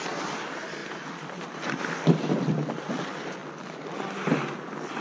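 Ice skate blades scraping and hissing on an outdoor rink during a hockey game, with a few sharp clacks of sticks and puck, the loudest about two seconds in.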